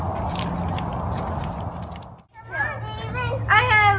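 Steady background noise with a low hum, which drops out briefly just past two seconds. Children's voices chattering follow in the last second or so.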